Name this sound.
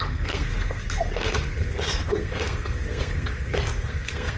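cucumber chewing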